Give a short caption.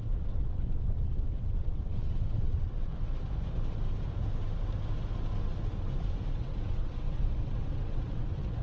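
Peugeot Boxer van's 2.0 BlueHDi diesel engine running at road speed, heard from inside the cab, with a steady hiss of tyres on a wet road.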